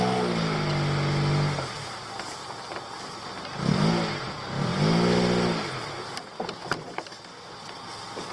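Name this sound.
car engine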